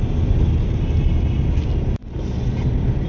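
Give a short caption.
Steady low rumble of a vehicle moving through city traffic.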